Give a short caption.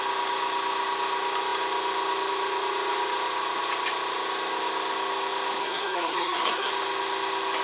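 A South Bend lathe's drive runs with a steady mechanical hum made of several tones.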